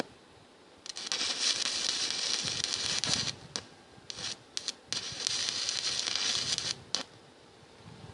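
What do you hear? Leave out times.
Stick (arc) welding on a cast-iron pump housing with cast-iron electrodes.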